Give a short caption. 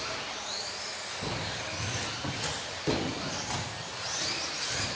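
Several electric 4WD RC buggies racing on an indoor track: their motors whine, wavering up and down in pitch as they accelerate and brake.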